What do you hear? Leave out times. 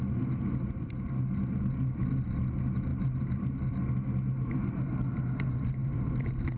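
Steady low rumble of wind and tyre noise picked up by a bicycle-mounted GoPro Hero 3+ inside its waterproof housing while riding on tarmac.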